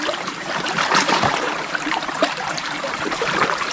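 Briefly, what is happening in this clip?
Creek water running and trickling through a beaver dam that is being cleared.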